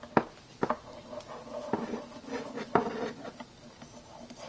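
Thick wooden knitting needles clicking against each other four times, with soft rustling of chunky yarn, while stitches are bound off.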